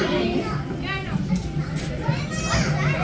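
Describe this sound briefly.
Children's voices: several kids talking and calling out in high, rising and falling voices over general visitor chatter.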